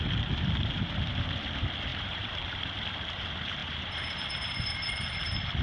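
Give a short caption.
Small outdoor fountain splashing steadily, its jets falling back into the basin, with wind rumbling unevenly on the microphone.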